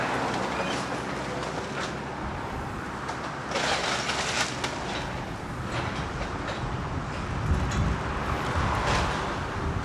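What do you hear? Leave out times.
Heavy diesel machinery running steadily during the demolition of a wood-frame house.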